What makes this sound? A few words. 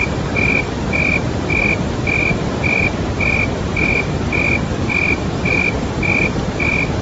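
cricket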